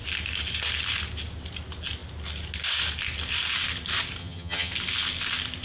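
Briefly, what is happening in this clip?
Craft knife scraping and cutting at tape on a small plastic compartment box of confetti, with brief crinkling rustles and small plastic clicks as the box is handled.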